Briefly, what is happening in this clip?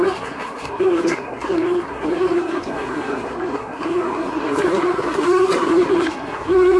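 Sur-Ron X electric dirt bike motor whining as it is ridden over rough dirt singletrack.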